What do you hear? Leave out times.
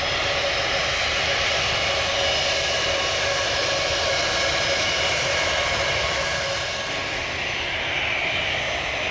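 Jet airliner engines running.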